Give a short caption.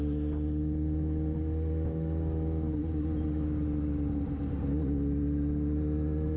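Yamaha XJ6's 600 cc inline-four engine running under way, heard from the rider's seat.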